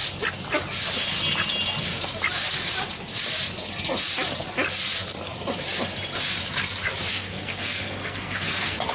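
A flock of domestic ducks quacking, with short calls coming irregularly every half second to a second.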